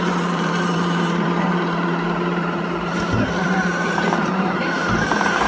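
LG Roboking robot vacuum cleaner running on carpet: a steady motor hum with a higher whine, and a couple of soft low thumps partway through.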